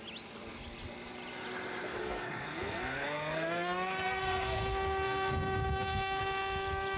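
Small brushless electric motor and pusher propeller of an RC plane (95 g Keda 1038 kV motor on a 4S battery) whining: it comes back on after a glide about two and a half seconds in, rising in pitch, holds a steady tone, then drops in pitch near the end. A low rumbling noise sits under it in the middle.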